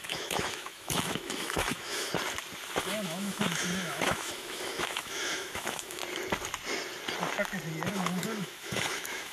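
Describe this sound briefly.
Footsteps crunching over dry gravelly dirt and through dry brush, with scattered twig and brush crackles and a few faint words.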